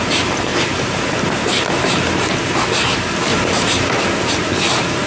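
A pencil writing on a legal pad: faint scratching across the paper in short, uneven strokes.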